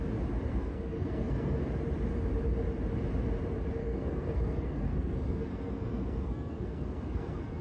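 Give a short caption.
Hankyu electric train running.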